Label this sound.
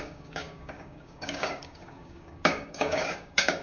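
ladle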